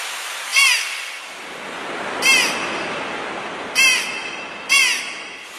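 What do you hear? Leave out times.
Seagulls crying over the wash of waves: the surf swells and ebbs, and about seven short, arching gull calls come at uneven intervals.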